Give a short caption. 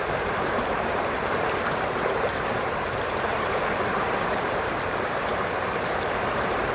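River water rushing steadily over a shallow, rocky riffle: a continuous, even rush of flowing water.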